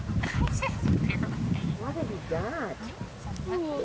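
A woman's laugh in quick rising-and-falling bursts in the second half, after a low rumbling noise with a few faint clicks in the first half.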